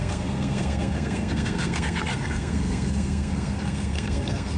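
French bulldog panting, over a steady low hum.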